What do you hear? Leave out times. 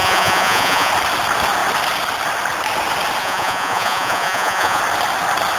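Dense, continuous clatter of table tennis balls in a reverberant sports hall during multiball training: balls fed in quick succession, struck by bats, bouncing on the table and scattering across the floor.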